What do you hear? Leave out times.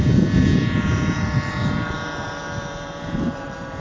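Radio-controlled model airplane's motor and propeller spooling up to full power for takeoff.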